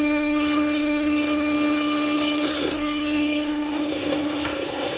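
Hydraulic clothing baler's electric motor and hydraulic pump running with a steady hum, easing slightly in level about halfway through. A few light clicks come near the middle and again about four and a half seconds in.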